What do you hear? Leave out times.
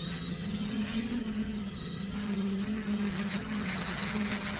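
Electric motors and propellers of an FPV quadcopter in flight, a steady buzzing hum whose pitch wavers up and down as the throttle changes.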